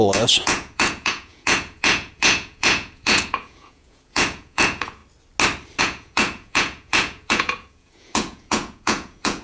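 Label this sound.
hammer on anvil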